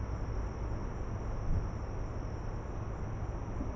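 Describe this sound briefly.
Night insects trilling steadily at a high pitch, pulsing in places, over a low rumble.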